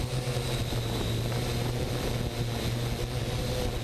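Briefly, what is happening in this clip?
Drone's motors and propellers running steadily in flight, heard up close from a GoPro hung beneath it, with a steady whine whose pitch shifts a little now and then.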